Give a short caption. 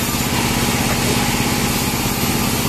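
Band sawmill running steadily with a constant machine hum while pine logs are pushed through the blade.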